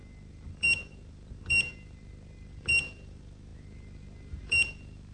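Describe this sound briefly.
Danfoss TPOne programmable room thermostat giving a short high beep at each key press, well over a dozen beeps at irregular spacing, sometimes two in quick succession, as its date and time settings are stepped through during the startup routine.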